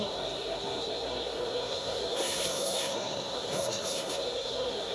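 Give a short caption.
Dental lab micromotor handpiece running steadily with a diamond cutting disc, whining.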